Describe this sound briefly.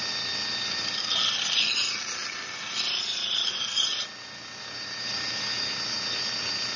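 Belt grinder running with a steady high whine, while a rusty steel katana blade is pressed onto the abrasive belt in about six separate passes. Each pass is a loud grinding hiss as the rust is ground off the steel.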